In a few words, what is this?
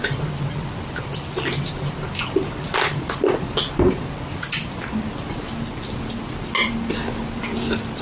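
cutlery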